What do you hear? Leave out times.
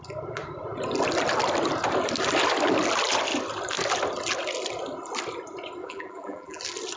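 Water sloshing and trickling around a small boat, rising and falling in waves, with a few light knocks.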